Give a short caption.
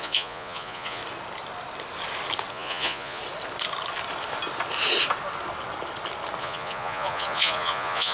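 Close-up chewing and crunching of fresh raw vegetables and herbs eaten with a raw beef salad, with sharp crunchy bites now and then.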